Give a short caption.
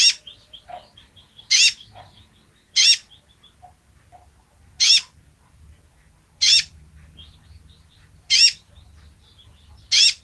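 Male van Hasselt's sunbird (purple-throated sunbird, 'kolibri ninja') giving its basic call.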